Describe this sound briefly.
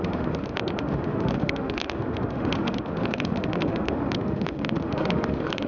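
Bicycle riding on a rain-soaked road: a steady hiss of tyres on wet pavement mixed with wind on the microphone, with frequent sharp ticks.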